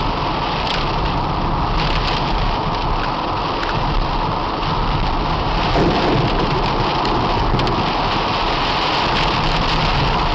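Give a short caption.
Torrential rain on a car's roof and windshield, heard from inside the moving car: a loud, steady rush.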